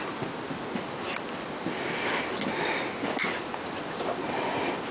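A dog sniffing and snuffling as it plays, with a sharp click about one and a half seconds in and a louder click about three and a half seconds in.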